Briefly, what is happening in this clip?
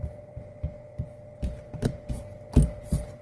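A deck of tarot cards being shuffled by hand.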